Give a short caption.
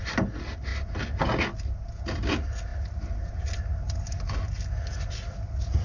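Metal clinks and knocks of suspension parts and hand tools being handled while a car's front lower suspension arm and joint are refitted.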